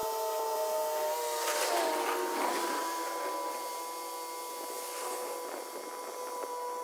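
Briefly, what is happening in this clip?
Yanmar F195 tractor running steadily while tilling with its rotary tiller: a steady mechanical whine with a few tones.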